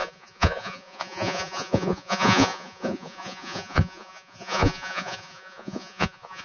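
Narrow-bladed hand hoe chopping into loose forest soil to dig out a winter bamboo shoot: a run of irregular strikes, roughly one a second, the loudest about four and a half seconds in, with soil scraping and crumbling between them.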